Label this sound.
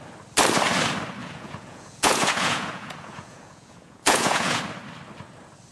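rifle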